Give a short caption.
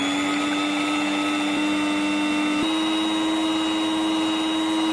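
Electric hand mixer whisking egg whites into foam in a glass bowl.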